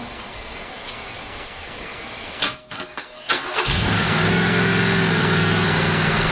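Chevrolet 350 small-block V8 with a solid-lifter cam on open headers being cranked on the starter. A few sharp pops come about three seconds in, then it catches at about four seconds and runs steadily at a raised idle. A high whine runs over the engine for a few seconds and stops shortly before the end.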